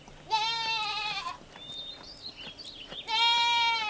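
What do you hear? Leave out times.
A string of farm animal calls.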